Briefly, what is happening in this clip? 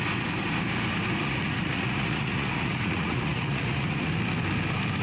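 Fiat 640 tractor's diesel engine running steadily under load, driving a wheat-straw chopper through stubble. The chopper's rotor and blower run in with it as one continuous loud machine noise.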